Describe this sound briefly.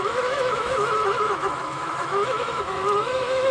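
Electric motor of a TXT radio-controlled truck whining, its pitch rising and falling again and again with the throttle, over a steady high hum.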